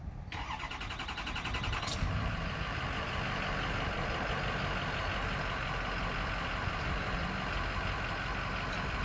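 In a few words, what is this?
truck engine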